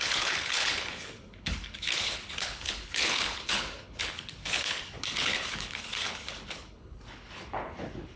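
Baking parchment on a metal tray rustling and crinkling under hands as a baguette dough log is placed and straightened, with a few light taps, stopping about six and a half seconds in; a single click near the end.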